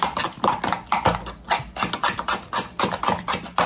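Metal spoon stirring a thick mayonnaise-and-ketchup sauce in a plastic measuring cup, clicking against the cup's sides about four times a second.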